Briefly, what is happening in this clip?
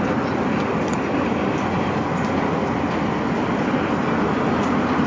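Engines of the offshore vessel Normand Ranger running as it passes close by.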